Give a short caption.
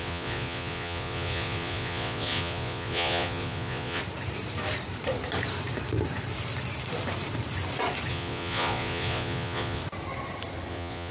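A pot of mushrooms boiling on a gas burner, a steady bubbling hiss, with occasional sharp clinks of a metal ladle against the enamel pot as it skims and stirs.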